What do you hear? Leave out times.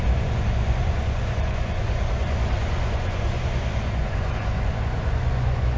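Semi-truck tractor's diesel engine heard from inside the cab, a steady low drone as the truck drives slowly through a yard.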